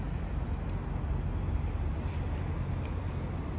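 Steady low rumble and hiss of outdoor city background noise.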